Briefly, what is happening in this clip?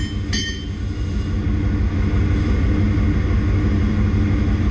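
Steady loud drone of ship's engine-room machinery.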